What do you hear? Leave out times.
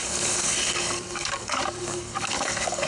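Dry willow brush rustling and twigs crackling as a hunter bends and pushes into the shrubs.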